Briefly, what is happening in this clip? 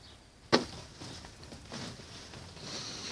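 A horse's pack saddle and its cloth cover being handled and fitted.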